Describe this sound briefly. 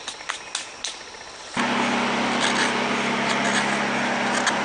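A knife blade scraping and shaving a stick of fatwood for tinder.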